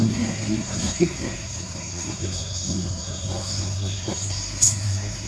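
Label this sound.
insects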